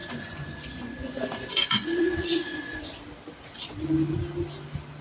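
Doves cooing in short low notes, with a spoon clinking on a dish about one and a half seconds in.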